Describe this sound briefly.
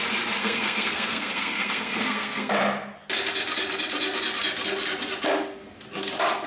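Hand saw cutting through a dry wooden branch: a steady rasping of the teeth, with a few short breaks between runs of strokes.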